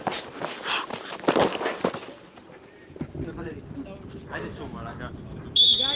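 Sharp thuds of a football being struck and handled in a goalkeeper drill, with faint shouts on a training pitch. Near the end, a single loud sustained whistle blast.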